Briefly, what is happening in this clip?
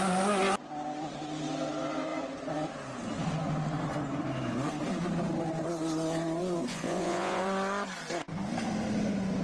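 Renault 5 Turbo Group 4 rally car's turbocharged four-cylinder engine running hard, its revs rising and falling repeatedly through gear changes and corners.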